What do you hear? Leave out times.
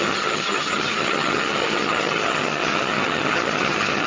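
Motorcycle at highway speed, accelerating: dense wind rush over the microphone with the engine note underneath, its pitch slowly rising.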